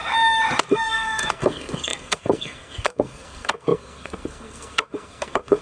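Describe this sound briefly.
A cleaver chopping raw chicken on a wooden block.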